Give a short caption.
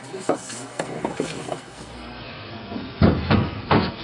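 Small cedar wood box being handled, its lid and base knocking and clicking together.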